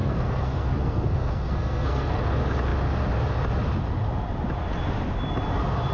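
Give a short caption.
Steady low rumble of wind and road noise from riding along a busy town road in traffic.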